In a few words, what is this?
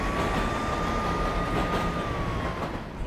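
vehicle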